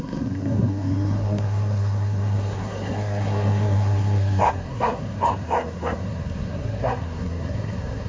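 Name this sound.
dog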